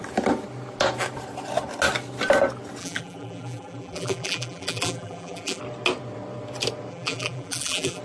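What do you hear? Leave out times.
Irregular clicks, taps and light clatter of computer parts being handled: an ASUS ROG motherboard's metal heatsink covers, its plastic box tray and RAM modules, over a steady low hum.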